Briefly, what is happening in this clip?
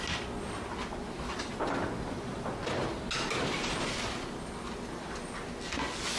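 Sheet pans sliding onto the metal oven racks and the oven door being handled: a handful of short knocks and scrapes spread through, with a brief hiss after one of them.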